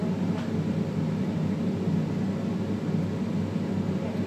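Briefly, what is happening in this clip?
Steady hum of kitchen ventilation machinery, with a few light clinks of a basting brush against a small bowl and a metal tray.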